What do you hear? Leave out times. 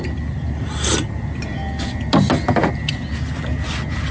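Camping gear being loaded into a car.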